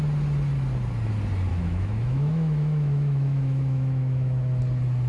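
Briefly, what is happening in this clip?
Toyota Corolla Grande's 1.8-litre four-cylinder engine, fitted with an aftermarket downpipe and exhaust, pulling hard through the gears of its manual gearbox, heard from inside the cabin.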